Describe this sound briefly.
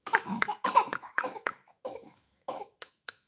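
A few short, breathy coughs.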